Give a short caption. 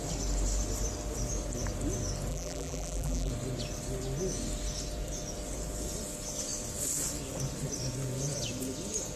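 Cats chewing and eating wet food from a plastic tub.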